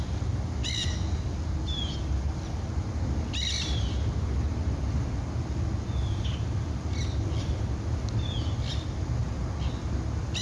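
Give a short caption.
Nanday (black-hooded) parakeets calling.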